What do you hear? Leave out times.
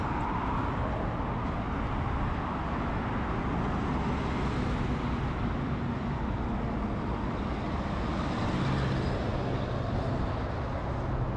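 Steady road traffic noise from a busy multi-lane highway, with a low engine hum. Vehicles swell louder as they pass, a few times.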